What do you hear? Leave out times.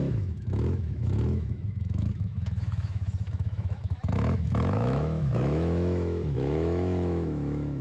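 Polaris Ranger RZR S side-by-side's engine revving up and down over and over as the machine crawls up a rough rocky slope.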